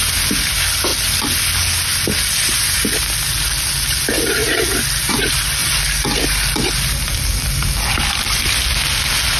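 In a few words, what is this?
wok frying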